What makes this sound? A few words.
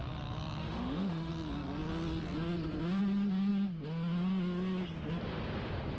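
dirt bike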